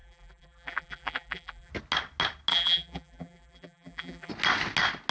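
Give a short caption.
Clinks and knocks of river pebbles being handled from a pile and set into a paving bed, with a hammer tapping the stones down. They come in bursts of quick clicks, some ringing sharply, with short pauses between.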